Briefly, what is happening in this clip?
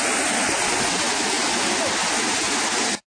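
Waterfall pouring into a rock pool: a steady rush of falling water.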